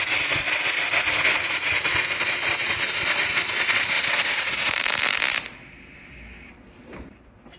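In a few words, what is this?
welder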